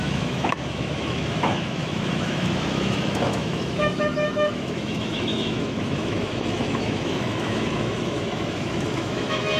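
Steady rush of wind and road noise while riding a bicycle in street traffic. A vehicle horn toots in a few quick short blasts about four seconds in, and sounds again briefly near the end.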